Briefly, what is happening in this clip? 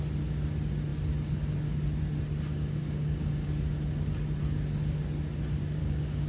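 Persian cat purring close to the microphone over a steady low hum.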